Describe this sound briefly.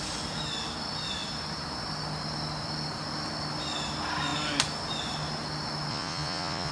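Steady high drone of woodland insects, with short chirps repeating now and then and a low steady hum beneath.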